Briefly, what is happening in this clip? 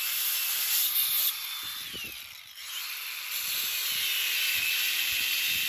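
Handheld power tool running under load, its whine sagging and recovering in pitch.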